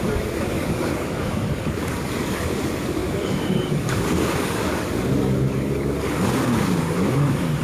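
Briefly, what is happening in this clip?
Small waves washing on the shore, with wind on the microphone.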